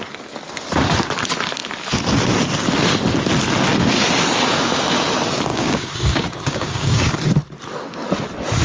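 Nylon inflatable sleeping pad being handled and set up for inflating, its fabric crinkling and rustling, with a dense stretch from about a second in to seven seconds in.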